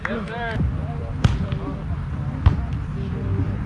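A volleyball being played: two sharp slaps of the ball being hit by players, about a second apart, with players' shouts at the start.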